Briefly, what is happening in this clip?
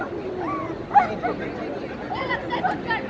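Several people's voices giving short, sliding cries over background crowd chatter.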